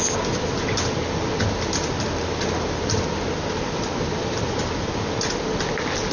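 Typing on a laptop keyboard: soft, irregular key clicks, a few per second, over a faint steady hum.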